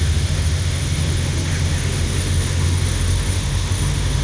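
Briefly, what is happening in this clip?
Heavy diesel engines of dump trucks and a bulldozer running with a steady low rumble.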